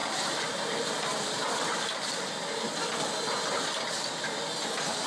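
Automatic wire mesh welding machine running: a steady mechanical clatter of scattered clicks and clanks over a constant noise.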